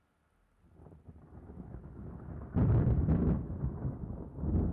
passing thunderstorm ... passing geese ... Olympus LS 12 integral mics ... balanced on window frame ... pink-footed geese very distant at 02.40 - 04.20 ... passing traffic etc ...